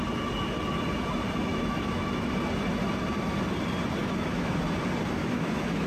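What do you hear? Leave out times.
Kochi Metro train pulling into an elevated station platform and slowing to a stop: a steady rumble of wheels on rail and running gear that grows a little louder as the train comes alongside.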